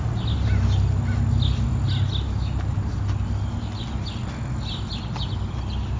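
Backyard ambience: small birds chirping in short high bursts, often two or three at a time, over a low steady hum.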